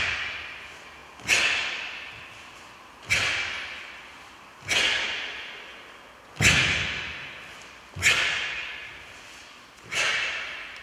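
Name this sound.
martial arts uniform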